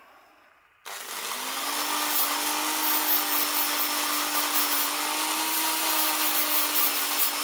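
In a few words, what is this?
power tool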